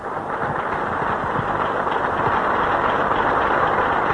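Large audience applauding, the clapping swelling over the first couple of seconds and then holding steady.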